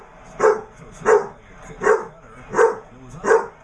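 Basset hound puppy barking over and over, about seven evenly spaced barks at a steady pace of roughly one and a half a second.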